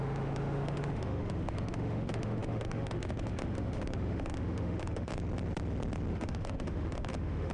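Harley-Davidson Ultra Classic Limited's V-twin engine running steadily while riding on the road, its note settling slightly lower about half a second in, with wind buffeting the helmet-mounted microphone.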